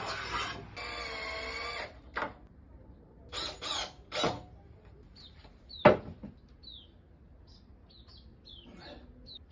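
Wood being handled: a second-long squeak, then a few knocks, and a sharp knock about five and a half seconds in. After that, small birds chirp faintly with short, falling calls.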